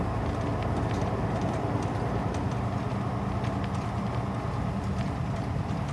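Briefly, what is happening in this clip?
Isuzu Erga city bus's straight-six diesel engine running steadily as the bus travels along, heard from inside the passenger cabin.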